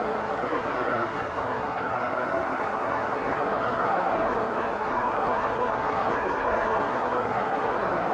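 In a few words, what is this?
motorcycle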